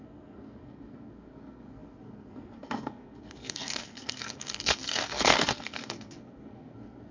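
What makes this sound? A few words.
card pack wrapper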